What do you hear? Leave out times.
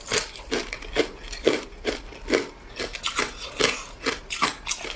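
Hard ice cubes being bitten and chewed, a long run of sharp, closely spaced crunching cracks as the ice breaks between the teeth.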